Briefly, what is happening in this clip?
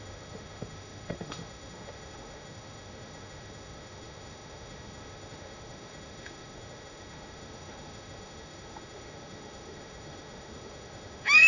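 Steady high-pitched drone of rainforest insects, with a few faint ticks and rustles.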